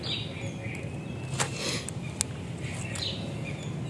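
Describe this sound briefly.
Cockatiels chirping.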